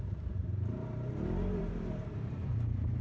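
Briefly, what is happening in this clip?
Off-road buggy engine running with a steady low drone.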